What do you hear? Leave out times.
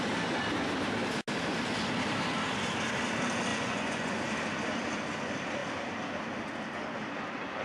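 Double-stack intermodal freight cars rolling past on the rails.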